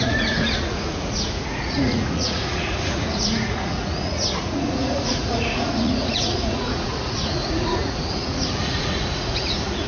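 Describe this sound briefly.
Birds chirping: many short, high chirps scattered throughout, over faint background noise.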